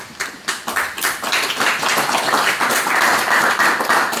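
Audience applauding: a few scattered claps that thicken into steady applause after about a second and are loudest near the end.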